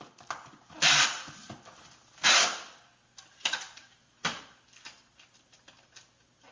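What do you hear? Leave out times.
Packing tape ripping off a handheld tape gun as it is run across a cardboard shipping box.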